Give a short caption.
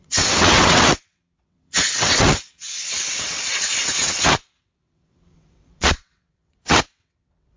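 Compressed-air blow gun blasting air through a Honda lawnmower carburetor to blow out its passages: a string of short sharp hisses.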